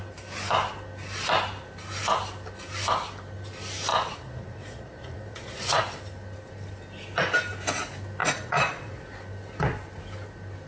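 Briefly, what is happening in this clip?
A kitchen knife dicing peeled apples on a wooden cutting board.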